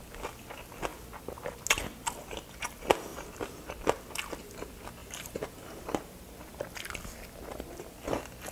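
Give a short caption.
A person chewing crispy fried pork dinakdakan, with wet mouth clicks and crunches coming irregularly.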